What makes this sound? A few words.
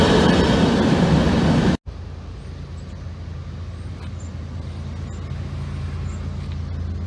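freight train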